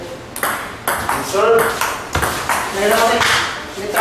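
Table tennis rally: a quick string of sharp clicks as the celluloid ball strikes the paddles and bounces on the table, about two hits a second, with onlookers' voices in the room.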